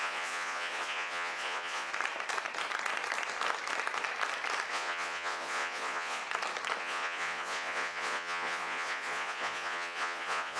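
Sustained audience applause: many hands clapping at a steady, even level.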